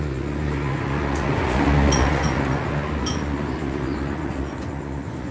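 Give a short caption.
A motor vehicle running with a steady low hum.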